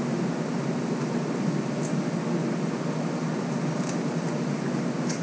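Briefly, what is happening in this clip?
A steady low mechanical hum, like a fan motor, under faint clicks and scrapes of a spoon in a plastic food container as someone eats.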